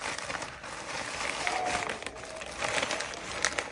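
Thin plastic poly mailer crinkling and rustling as it is handled and pulled open, with many quick crackles.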